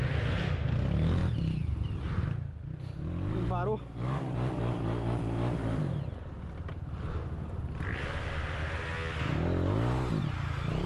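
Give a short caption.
Honda CRF dirt bike's single-cylinder four-stroke engine running throughout, revving in repeated surges that rise and fall in pitch.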